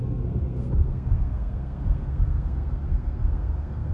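Steady low rumble of a car driving on a city road, engine and tyre noise heard from inside the cabin.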